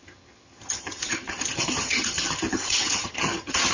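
Paper wrapping and packing tape being crumpled and torn off a parcel by hand: dense crinkling and crackling that starts about half a second in.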